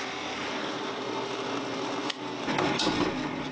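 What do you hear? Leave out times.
Drill press running with its twist bit boring a hole through thick plywood.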